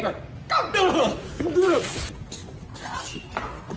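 Two voices shouting "Rock, paper, scissors, paper!" together, with laughter.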